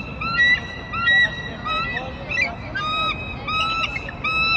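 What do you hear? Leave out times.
Bald eagle calling.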